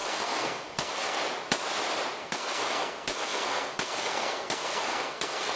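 Kahr CT45 .45 ACP semi-automatic pistol fired eight times in steady succession, about one shot every three quarters of a second, each shot followed by a trailing echo.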